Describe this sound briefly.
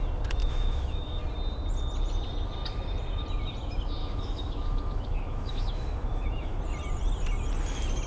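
Several birds singing and calling over one another with chirps and trills, over a steady low rumble.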